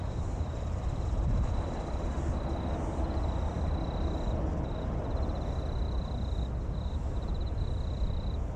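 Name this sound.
wind and traffic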